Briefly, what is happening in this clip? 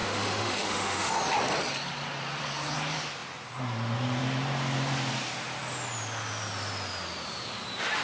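MAN racing truck's diesel engine revving hard, its pitch climbing and dropping again and again, while its tyres slide and squeal.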